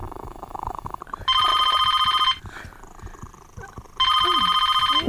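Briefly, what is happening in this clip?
Telephone bell ringing.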